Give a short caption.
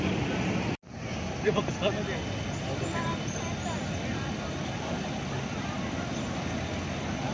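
Large tour buses' diesel engines running as they manoeuvre, a steady rumble under the voices of the watching crowd.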